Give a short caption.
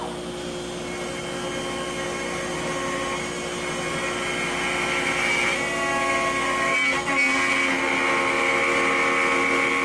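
CNC router spindle driving a quarter-inch long roughing end mill through very hard Honduran rosewood: a steady, multi-toned whine with cutting noise.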